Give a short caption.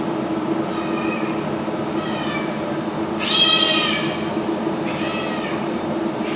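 A cat meowing over and over, about six calls that each rise and fall in pitch.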